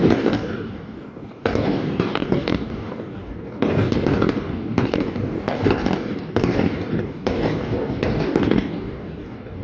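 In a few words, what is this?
fireworks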